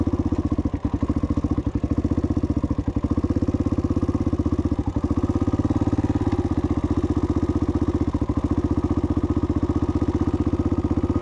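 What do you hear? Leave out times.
An off-road vehicle's engine running at a steady, unchanging pitch.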